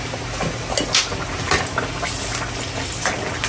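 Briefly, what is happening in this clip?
Hot oil sizzling and crackling around a large sheet of puffed pork skin deep-frying into chicharrón, with scattered sharp pops throughout.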